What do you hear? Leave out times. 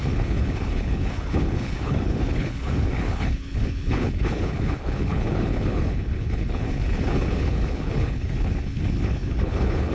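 Racing snowmobile running on lake ice, its engine mostly buried under heavy wind noise on the microphone.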